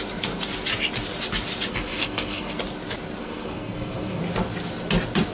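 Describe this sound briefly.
Hands working a ball of buttery shortcrust dough on a floured silicone mat: soft rustles and light taps as it is pressed and turned.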